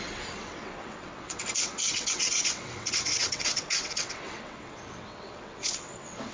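Rapid scratchy rubbing strokes, as of a small hand tool or abrasive worked against a hard surface. The strokes come in two runs of about a second each, with one more short stroke near the end.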